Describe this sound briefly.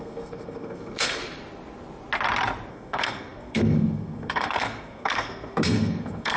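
Wooden drumsticks clacking sharply.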